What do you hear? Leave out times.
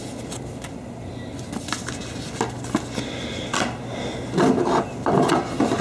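Hands handling product packaging: a few light clicks and taps.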